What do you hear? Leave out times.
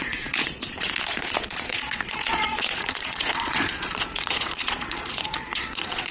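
Clear plastic packaging bag crinkling and rustling in the hands as it is opened and handled, a dense run of quick, irregular crackles.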